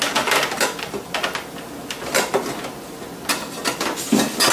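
Thin metal bottom plate of a Zojirushi hot water boiler being worked loose and pulled out by hand: a run of light clicks and scrapes of metal against the plastic housing, with a louder clatter near the end.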